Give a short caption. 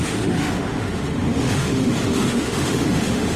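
Locomotive-hauled passenger train rolling slowly past along a station platform: a steady rumble of coach wheels, with a rapid clickety-clack of wheels over rail joints.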